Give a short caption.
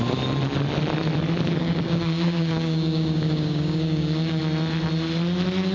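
Quadcopter's electric motors and propellers spinning up, heard from the camera on the drone's frame.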